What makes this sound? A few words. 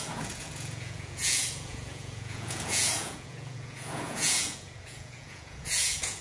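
machine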